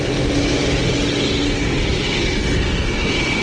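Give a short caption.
Boeing 777 freighter's GE90 turbofan engines running with a loud, steady rush.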